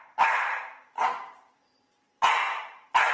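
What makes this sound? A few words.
dog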